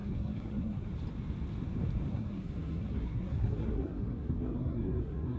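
Wind buffeting the microphone outdoors: a loud, gusty low rumble with no clear engine tone, its fainter upper hiss dropping away about three and a half seconds in.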